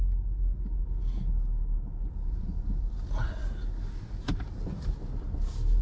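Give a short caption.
A car's engine and tyres giving a steady deep rumble, heard from inside the cabin as the car is slowly turned around.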